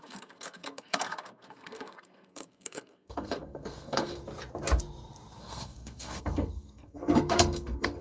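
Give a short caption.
Ratchet wrench clicking in irregular spells as a bolt is loosened under the car, mixed with sharp knocks of metal parts being handled.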